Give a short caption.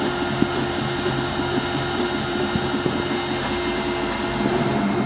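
Prusa i3-style FDM 3D printer running a print.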